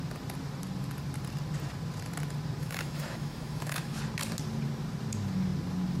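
Scissors cutting watercolor paper: a few faint, separate snips, the clearest about three and four seconds in, over a low steady hum.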